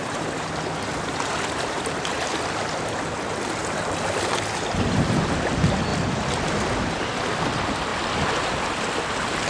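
Fast-flowing river in flood rushing beneath a road bridge: a steady noise of running water, with a few low bumps about halfway through.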